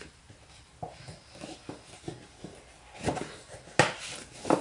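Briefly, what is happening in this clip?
A paper gift bag and its wrapping being handled.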